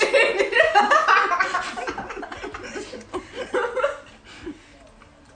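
Women laughing loudly right after a joke, the laughter dying down over the next few seconds.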